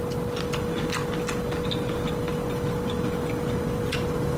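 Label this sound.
eating corn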